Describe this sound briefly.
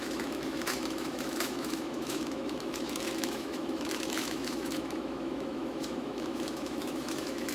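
Plastic instant-noodle packaging crinkling and crackling in the hands in irregular bursts, over a steady low rush from a pot of noodles boiling.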